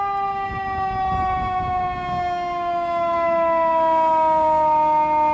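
Fire department ladder truck's siren sounding one long tone that slowly falls in pitch, then holds steady near the end, with the truck's engine rumbling underneath as it drives past.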